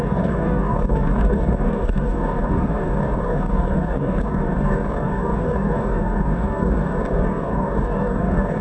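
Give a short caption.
Steady wind rumble on a bicycle-mounted camera's microphone while riding, mixed with the running noise of the bike on the paved path.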